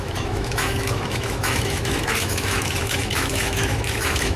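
Kitchen knife sawing through an aluminium-foil-wrapped date and oat roll, the foil crinkling and crackling in short, irregular bursts.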